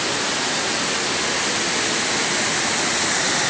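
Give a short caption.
Water spilling over a small irrigation dam's weir: a steady, even rush.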